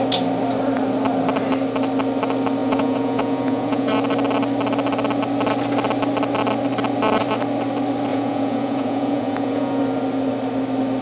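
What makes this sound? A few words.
hum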